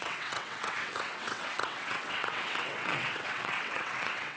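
Audience applause: many people clapping together in a hall, a dense steady patter that swells at the start and begins to thin out near the end.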